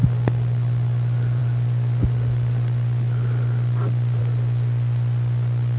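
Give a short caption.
Steady low electrical hum with a few faint clicks.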